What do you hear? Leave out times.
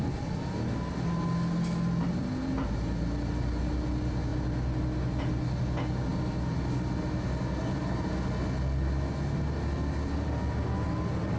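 Diesel railcar running along the line: a steady low engine and running rumble.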